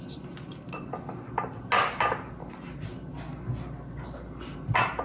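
A few sharp clinks of kitchenware knocking together on a counter: the loudest about two seconds in, two more near the end, with light ticks between, while shredded cheese is scattered by hand.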